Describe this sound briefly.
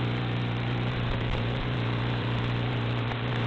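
Steady, loud electrical hum with hiss, unchanging in pitch throughout, of the kind an analog FPV camera and video-link recording picks up.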